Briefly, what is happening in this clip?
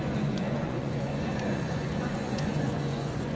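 Steady city street traffic noise with a constant low hum and a few faint clicks.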